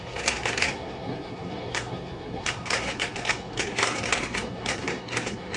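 Aolong V1 3x3 speedcube being turned fast by hand during a solve: rapid plastic clicking of the layers in quick runs, with brief pauses between them.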